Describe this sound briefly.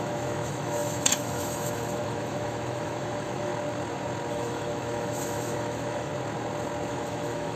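A steady mechanical hum made up of several held tones, broken by a handful of brief sharp clicks.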